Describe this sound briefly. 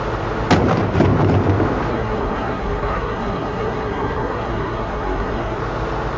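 1/3-scale ENUN 32P spent fuel cask model hitting the impact pad in a 9 m slapdown drop.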